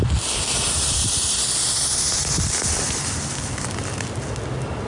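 Iron oxide and aluminium thermite burning on a steel padlock: a fizzing hiss with a few sharp crackles, dying down after about three seconds.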